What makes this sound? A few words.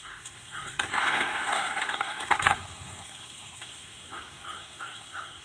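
water splashing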